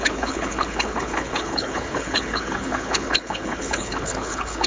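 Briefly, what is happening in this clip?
Bulldozer's diesel engine running steadily.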